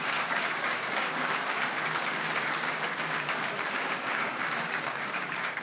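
Audience applauding steadily, the dense patter of many hands clapping.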